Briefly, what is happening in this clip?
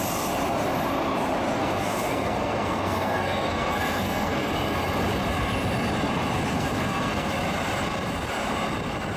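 Container freight train wagons rolling past on the rails, a steady loud rumble with thin steady wheel squeal from the curve.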